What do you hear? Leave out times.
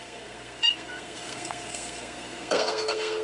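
AT&T 5655 cordless phone handset being handled and keyed.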